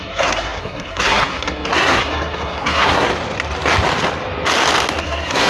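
Footsteps crunching through dry fallen leaf litter, about one step a second.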